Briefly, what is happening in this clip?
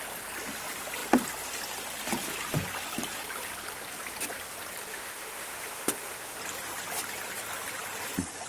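Steady rushing of a flowing creek, with a few short scattered knocks over it.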